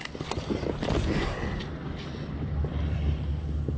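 Wind buffeting the camera microphone as a steady low rumble, strongest in the second half, with a few faint knocks near the start and about a second in.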